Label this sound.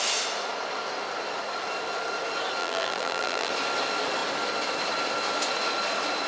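locomotive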